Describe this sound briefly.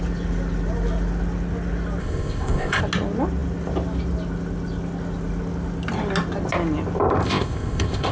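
A metal spoon clinking against a glass jar and a small saucepan as milk is spooned into and stirred.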